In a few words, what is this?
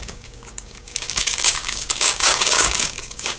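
foil wrapper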